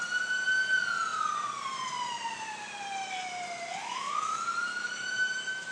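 Fire engine siren wailing: a rise in pitch, a slow fall over about three seconds, then a second rise that holds high and cuts off near the end.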